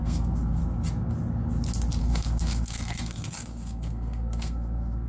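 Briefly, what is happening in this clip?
Foil booster-pack wrapper being crinkled and torn open by hand.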